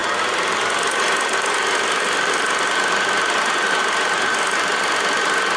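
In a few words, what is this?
film projector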